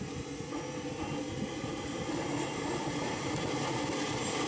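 JetCat P-80 model jet turbine running on the ground and spooling up: a steady rushing roar that grows gradually louder, with a thin high whine rising in pitch near the end.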